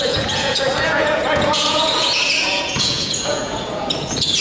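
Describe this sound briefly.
Basketball game in a gym: the ball bouncing repeatedly on the hardwood court amid players' voices and calls, echoing in the large hall.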